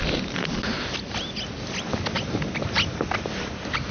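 Boots stepping and hopping on wet ice and crusted snow: irregular small crunches and clicks, with a brief squeak or two.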